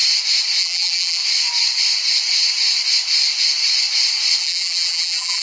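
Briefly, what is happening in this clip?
A dense chorus of insects: a steady, shrill, high-pitched buzz with fast pulsing.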